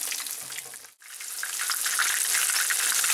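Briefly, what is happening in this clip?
Panko-breaded fish cakes frying in hot oil in a pan, a steady sizzle.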